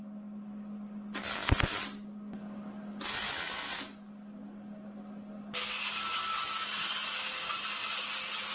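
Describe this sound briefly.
MIG welder tacking 1/8-inch steel.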